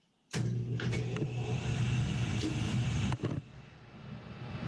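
Gas-fired boiler's burners running with a steady low roar, which starts abruptly under half a second in. A few sharp clicks come early on.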